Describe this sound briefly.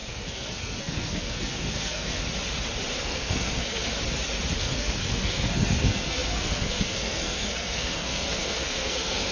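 Water-curtain fountain.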